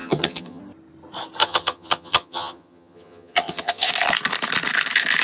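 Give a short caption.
Crinkling and clicking of thin plastic being handled.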